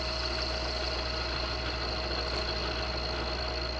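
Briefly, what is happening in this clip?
Milling machine running with a 14 mm high-speed-steel end mill cutting dry into the cast-iron arch of a Wilton vise. It makes a steady hum with a constant high whine.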